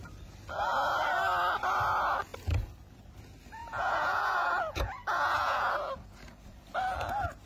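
Yellow ringneck parakeet chicks calling harshly in four or five raspy bursts of about a second each. A couple of short knocks are heard between the calls.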